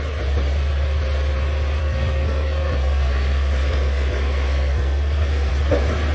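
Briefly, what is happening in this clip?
Komatsu PC500LC hydraulic excavator's diesel engine running steadily under working load as the boom lowers the bucket to dig, a deep steady drone.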